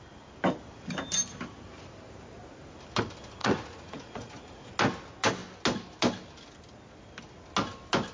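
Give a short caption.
Hammer blows on the alternator of a Kohler 14RESA generator: about two dozen short, sharp knocks, mostly in quick runs of three to five with brief pauses between.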